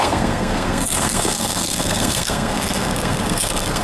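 Paper being peeled slowly off the sticky cutting mat of a Silhouette Portrait plotter: a faint crackling rustle, loudest from about one to two and a half seconds in.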